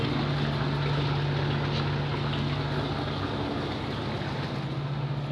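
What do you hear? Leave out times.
Steady splashing of a small fountain jet falling into a terrace water tank.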